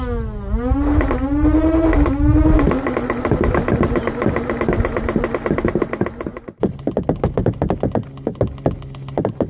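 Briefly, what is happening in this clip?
Nerf Rival Prometheus blaster's flywheel motors revving up with a whine that dips and rises again.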